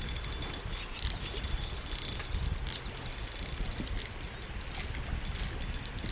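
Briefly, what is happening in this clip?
Spinning reel's drag clicking in short spurts as a hooked fish pulls line off against a drag set very loose, over low wind rumble on the microphone.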